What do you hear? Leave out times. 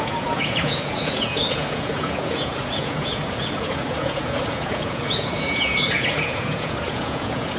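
Steady rush of running water.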